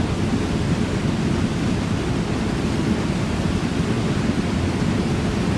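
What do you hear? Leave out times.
Brooks Falls and the rapids below it rushing steadily: an even, deep rush of falling water with no breaks.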